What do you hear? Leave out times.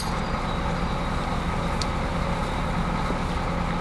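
Steady low engine hum, typical of the mobile crane's diesel engine running.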